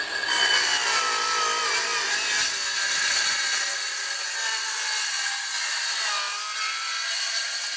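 Cordless circular saw making a plunge cut into a timber board: the spinning blade bites into the wood about half a second in and cuts steadily, its motor whine wavering in pitch under load. The sound cuts off at the very end.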